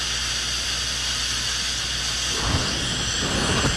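One long, steady exhale blown through the plastic mouthpiece of a CMI Intoxilyzer S-D2 handheld breath-alcohol tester, heard as a hiss. It is a breath sample being given for an alcohol reading.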